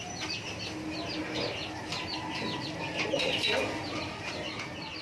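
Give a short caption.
Birds in a pigeon loft: a continuous run of short, high chirps.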